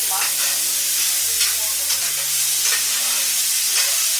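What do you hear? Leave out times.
Vegetables sizzling steadily as they sauté in butter and oil in a frying pan. A utensil scrapes and taps against the pan in irregular clicks as they are stirred.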